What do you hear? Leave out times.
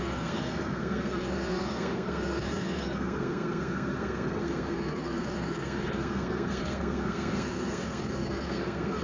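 Wood lathe running with a steady motor hum while a turning tool cuts a wooden slimline pen blank spinning between centers.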